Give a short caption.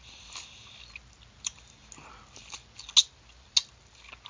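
Close-up mouth sounds of eating a soft, ripe mango: wet sucking, smacking and chewing on the fibrous flesh, with many sharp wet clicks at irregular intervals and a few short slurps.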